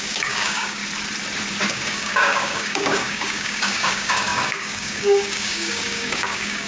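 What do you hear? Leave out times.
Mango strips and zucchini sizzling in a hot frying pan while being stirred and turned with a wooden spatula, which scrapes and knocks against the pan at irregular moments.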